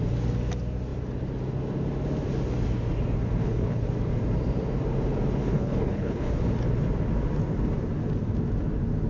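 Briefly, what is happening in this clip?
Car cabin noise while driving: the engine and tyres run with a steady low rumble.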